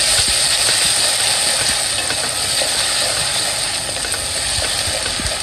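Finely chopped onion sizzling in hot oil in an aluminium pot, stirred with a wooden spoon, with a few light taps of the spoon against the pot. The sizzle eases off slowly.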